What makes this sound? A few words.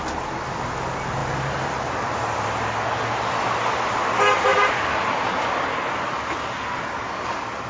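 car horn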